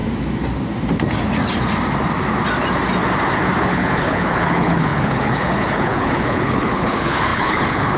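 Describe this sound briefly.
Light-rail train running, heard from inside the car.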